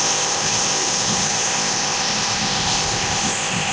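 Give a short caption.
A small motor running steadily: an even whoosh with a constant low hum.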